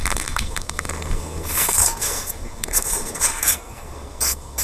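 Color Place aerosol spray paint hissing from the can in several short bursts onto a bare styrofoam block, after a quick run of sharp clicks in the first second.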